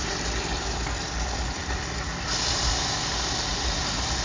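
Chopped garlic and ginger sizzling in hot coconut oil: a steady hiss that grows louder about halfway through.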